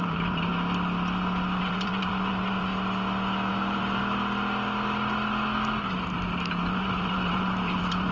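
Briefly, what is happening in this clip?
Wissota Pure Stock race car's V8 engine under racing throttle, heard from inside the cockpit.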